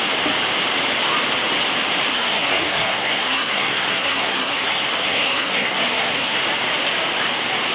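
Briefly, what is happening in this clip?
Heavy rain on a roof, with water pouring through leaks onto the floor below: a steady rushing hiss.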